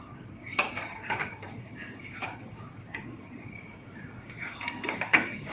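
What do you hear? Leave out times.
Scattered light clicks and taps of a plastic hook working rubber bands over the plastic pegs of a band loom, coming closer together late on.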